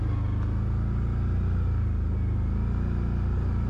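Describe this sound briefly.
ATV engine running steadily at low trail speed, a constant low rumble that stays even throughout.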